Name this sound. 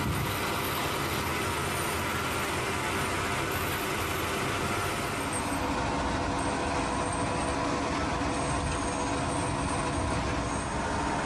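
grinder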